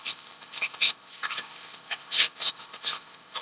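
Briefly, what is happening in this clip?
Thin plastic snack wrapper crinkling as it is handled and pulled at by hand, in short irregular crackles.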